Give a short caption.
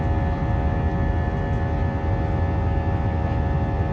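Steady cabin noise inside an Airbus A320 with its IAE V2500 engines running: a loud, even low rumble with a constant hum of several steady engine tones over it.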